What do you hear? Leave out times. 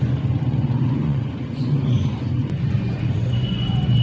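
Soaked lumps of fuller's earth (multani mitti) squeezed and broken apart by hand in a bowl of water, over a steady low rumble.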